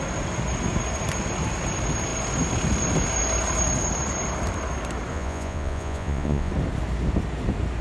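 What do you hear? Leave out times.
City street traffic heard from a moving bicycle: cars and trucks running and passing, over a steady low rumble.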